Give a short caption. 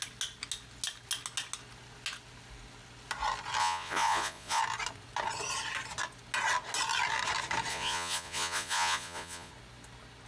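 A spoon stirring diced mango, mint and honey in a hot frying pan, with quick clicks and scrapes against the pan and a light sizzle. A rapid run of clicks comes first.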